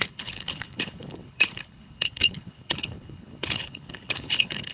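Handling noise from a phone camera being held and turned in the hands: irregular clicks, knocks and scrapes right on the microphone.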